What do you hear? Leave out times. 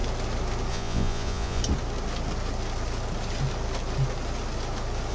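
Steady rain falling on a car's roof and windshield, heard from inside the car, with a few faint ticks of drops.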